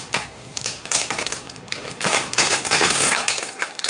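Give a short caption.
Metal coins clinking and rattling as they are poured and shaken out of one plastic-bottle coin bank into another.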